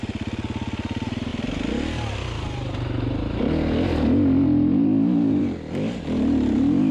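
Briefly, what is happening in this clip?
Enduro dirt bike engines revving and accelerating, the pitch rising and falling again and again with the throttle.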